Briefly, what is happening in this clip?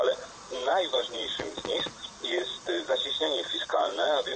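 Continuous speech from a television set's speaker, with a thin, radio-like quality and a steady high-pitched whine underneath.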